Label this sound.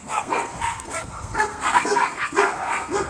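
dog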